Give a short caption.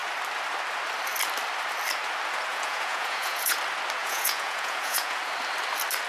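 Knife carving a feather stick from a sycamore stick.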